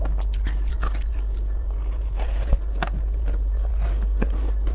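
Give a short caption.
Close-miked chewing of matcha-dusted ice: dense, irregular crunching and crackling in the mouth, with a steady low hum underneath.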